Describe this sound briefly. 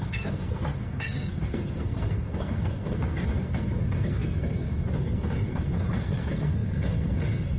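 Freight train of covered hoppers and tank cars rolling past close by: a steady low rumble of wheels on rail with clicking rail-joint clatter.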